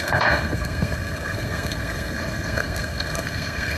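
A carbon steel skillet clanks once against a gas stove grate as it is lifted and tilted, about half a second in, followed by a faint steady hiss of an egg frying in oil.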